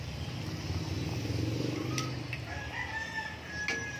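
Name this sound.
ladle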